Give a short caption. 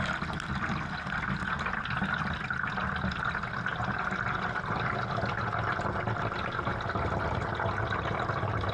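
Front-loading washing machine running, heard from inside its drum: water sloshing and trickling as the drum turns.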